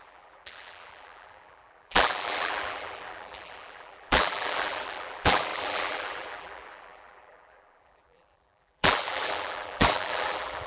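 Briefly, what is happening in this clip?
Rifle shots fired during an IPSC course of fire, about twenty in all at an irregular pace, sometimes two close together. Each sharp crack has a long echoing tail that dies away before the next.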